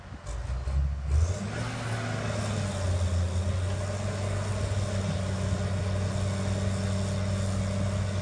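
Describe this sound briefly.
Heavy construction-equipment diesel engine revving up and working hard under load, holding a steady high pitch.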